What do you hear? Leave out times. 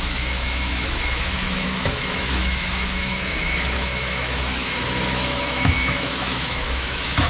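Samsung Jet 70 cordless stick vacuum running steadily as its floor brush is pushed across the floor, with a few sharp knocks.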